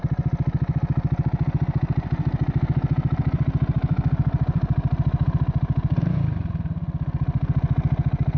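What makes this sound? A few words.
motorcycle exhaust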